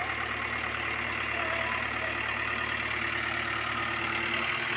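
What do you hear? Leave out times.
Backhoe loader's diesel engine idling steadily, its note shifting several times as the bucket arm is worked.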